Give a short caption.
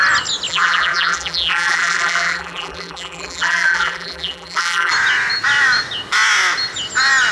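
Morning bird chorus: many wild birds singing and calling together, with loud bursts of calls coming and going.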